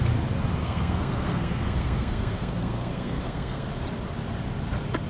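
Steady low rumble of street traffic. From about two seconds in come a few short airy hisses as a small sea snail's shell is sucked at to draw out the meat, and there is a sharp click near the end.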